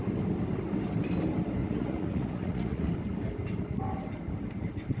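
Passenger coaches of an Indian Railways express rolling past, with a steady low rumble of wheels on rails and a few clicks. The rumble eases slightly near the end as the brake van at the tail goes by.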